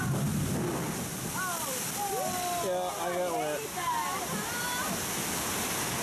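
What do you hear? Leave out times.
Steady rush of water from a log flume ride's waterfall and flume channel.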